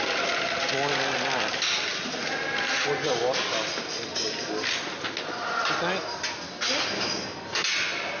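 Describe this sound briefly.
Indistinct voices in a large, echoing livestock barn, with several sharp clanks of feed buckets and steel pen panels.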